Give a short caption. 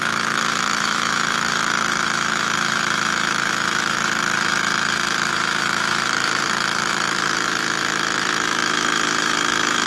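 Hammerhead HCID120 12-volt cordless impact driver / auto-hammer in auto-hammer mode, hammering a nail down into a pine block.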